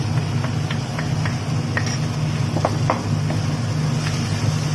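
Wooden spatula stirring a thick spice paste in a non-stick wok, with scattered scrapes and taps against the pan over a steady low hum.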